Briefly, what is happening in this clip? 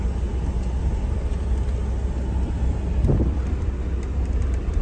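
Inside the cab of a Ford F-150 pickup crawling along a dirt off-road trail: a steady low rumble of engine and tyres, broken by a few bumps and knocks.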